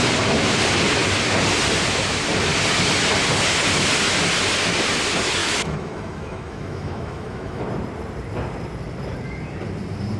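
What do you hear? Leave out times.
Steam locomotive JNR C62 No. 2 standing in steam, with a loud, steady hiss of steam escaping around its cylinders.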